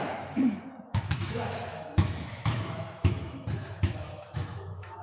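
A basketball dribbled on a gym floor, about two bounces a second, each bounce echoing in the hall.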